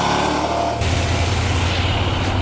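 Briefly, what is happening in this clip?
Husqvarna Norden 901's parallel-twin engine as the bike rides past through a bend.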